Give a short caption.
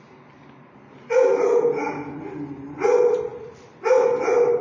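A dog barking.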